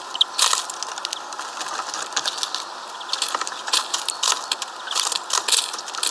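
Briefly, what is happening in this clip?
Small birds (European greenfinch and great tits) at a shallow plastic tub of water: irregular taps, pecks and splashes as they drink and bathe, with a few short high chirps.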